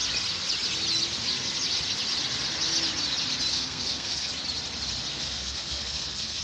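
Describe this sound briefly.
Many small birds chirping at once in a dense, continuous chorus of high chirps.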